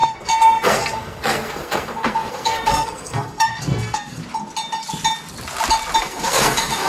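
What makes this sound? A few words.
cows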